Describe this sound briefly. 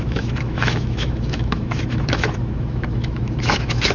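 Cardstock paint swatch cards on a display rack being leafed through by hand.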